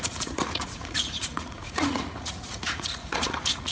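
Tennis rally on a hard court: a few sharp pops of the ball off racquets and the court, the loudest about two seconds in, with fainter footsteps and shoe scuffs from the players moving between shots.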